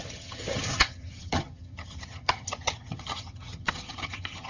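A small cardboard box being handled and opened by hand: a soft scraping hiss, then a scattered run of light clicks and taps.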